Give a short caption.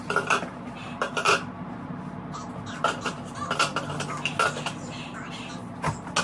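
Hard plastic baby toys knocking and clattering as they are picked up and the rings of a stacking-ring toy are dropped onto its post: a string of separate sharp knocks, about nine, over a steady low hum.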